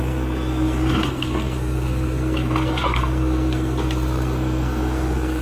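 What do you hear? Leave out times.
John Deere 85G compact excavator's diesel engine running steadily.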